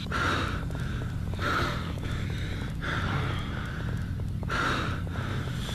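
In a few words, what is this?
breathing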